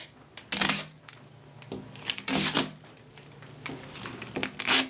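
Close handling sounds: a few short bursts of rustling and crinkling, with small knocks and clicks between them.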